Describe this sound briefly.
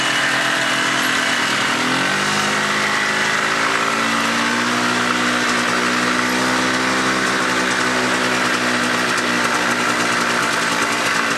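ATV engine running steadily as the quad rides along a dirt trail.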